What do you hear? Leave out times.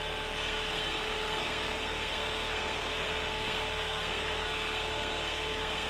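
450-size RC helicopter's motor and rotor running, heard very loud from a camera mounted on the helicopter itself: a steady whine of several held tones over a dense rushing noise.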